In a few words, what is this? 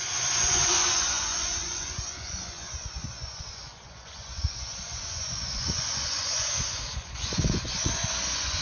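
quadcopter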